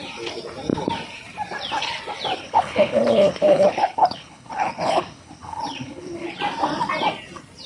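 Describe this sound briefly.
Aseel chickens clucking in a yard.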